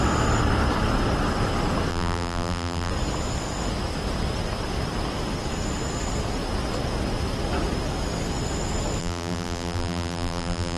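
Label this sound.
vehicle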